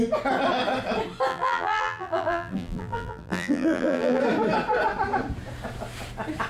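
Live audience laughing, with a fresh swell of laughter about three and a half seconds in.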